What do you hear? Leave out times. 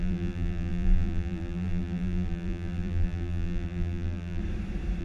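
Steady flight-deck noise of an Airbus A319 on approach to land: an even rush of airflow with a low engine hum beneath it, unchanging throughout.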